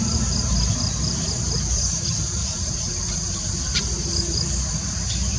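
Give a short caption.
A steady, high-pitched insect chorus, a continuous shrill trilling, over a low rumble.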